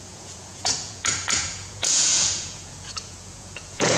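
Sharp metal clicks and a short scrape from a hand tool working on the splined drive shaft of a CAV rotary diesel injection pump, as a stuck steel washer is freed, with a louder clatter near the end.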